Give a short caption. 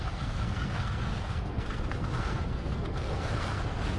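Wind buffeting the action camera's microphone as the skier descends at speed, a constant low rumble. Over it, the hiss and scrape of skis on chopped-up piste snow comes and goes with the turns.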